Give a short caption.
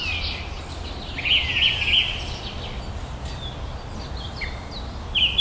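Spring woodland songbird chorus: several birds singing overlapping short phrases and rapid trills, over a low steady rumble.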